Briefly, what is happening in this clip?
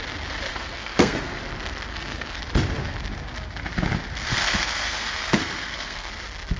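Aerial fireworks.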